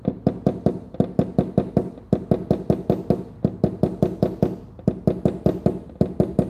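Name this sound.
tap-down tool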